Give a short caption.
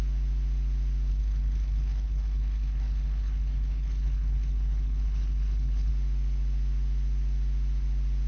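Steady low electrical mains hum with a ladder of evenly spaced overtones, and a faint high-pitched whine above it.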